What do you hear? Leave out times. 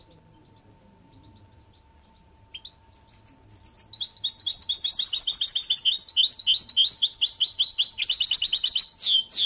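Goldfinch hybrid (mule) singing in several loud bursts of rapid trills and twittering.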